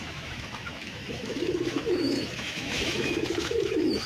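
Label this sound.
pigeon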